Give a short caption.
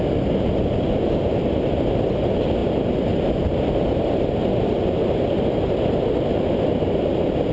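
Steady, loud rush of wind on the microphone mixed with the roll of longboard wheels on asphalt during a fast downhill run, unbroken throughout.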